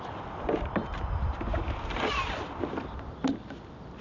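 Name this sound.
zipper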